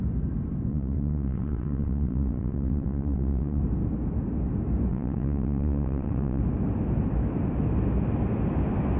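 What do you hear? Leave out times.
ICE high-speed train approaching inside a tunnel: a low rumble that grows steadily louder and brighter as the train nears the portal.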